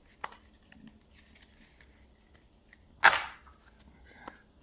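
Pokémon trading cards handled on a table: faint clicks and rustles, with one short, loud rustle about three seconds in.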